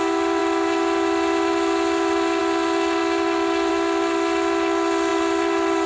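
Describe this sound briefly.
Eight-inch three-chime Lonergan steam whistle blowing a loud, steady chord over a hiss of steam.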